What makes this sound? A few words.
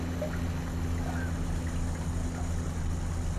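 sprinkler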